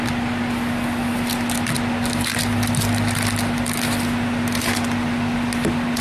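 Glossy Stadium Club baseball cards being handled and flipped through: scattered faint slides and clicks of card stock, heaviest in the middle, over a steady low hum.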